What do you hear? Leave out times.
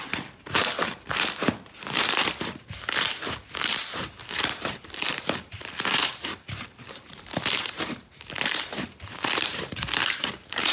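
Hands squeezing and kneading a lump of thick pink and purple slime.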